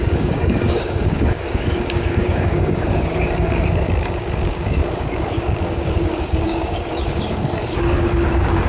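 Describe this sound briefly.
Wind buffeting the microphone and tyre noise from a bicycle riding on a paved path.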